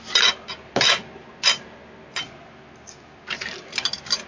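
Small hard objects clicking and clattering as they are handled and pushed about while someone searches through craft supplies: scattered sharp knocks, bunching into a quick run of clicks near the end.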